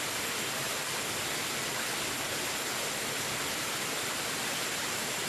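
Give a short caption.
Steady, even hiss of water.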